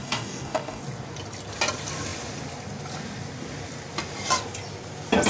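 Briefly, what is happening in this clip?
Water poured from a steel mug into a large metal pot of simmering beef stock and masala, as water is added to cook pulao rice. A few sharp clinks of the mug against the pot.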